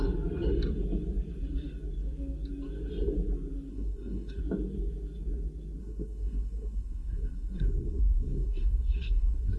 Šv. Stepono g., Vilnius, Lithuania - Construction site wire fence
Dual contact microphone recording of a construction fence. Dynamic sounds - footsteps and cars resonating through the wires, as well as sudden gushes of wind rattling the fence. Recorded using ZOOM H5.